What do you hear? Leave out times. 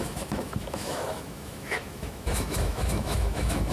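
Rolling pin rolling out a sheet of puff pastry on a wooden cutting board: two runs of quick back-and-forth strokes, with one sharp knock between them.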